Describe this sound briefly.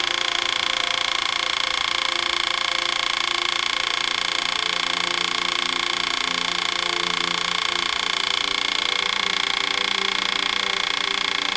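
A machine running steadily with a constant whine and hiss.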